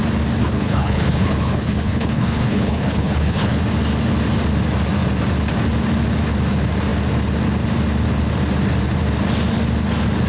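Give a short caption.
Heavy diesel engine running steadily, a loud, constant low drone.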